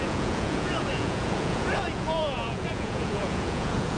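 Fast-flowing whitewater rushing steadily over rocks at a falls or rapids. A few short, high calls that glide in pitch sound over it.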